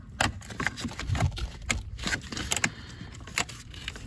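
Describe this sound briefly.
Plastic blower motor assembly being handled and fitted back into its housing under the dashboard: irregular clicks, knocks and light rattling.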